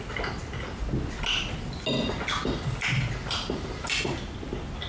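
Knife and fork clinking and scraping against a plate, a handful of sharp separate clinks with a short metallic ring, the loudest around the middle.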